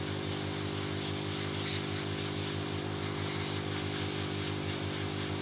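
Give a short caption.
Heat gun running steadily with a small nozzle fitted.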